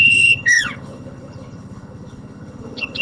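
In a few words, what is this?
iora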